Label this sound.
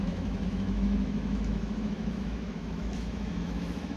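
engine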